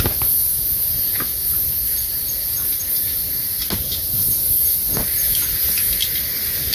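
A few short, light knocks and clicks, about four spread over several seconds, over a steady low rumble and a high hiss. These fit fishing gear being handled in a small boat.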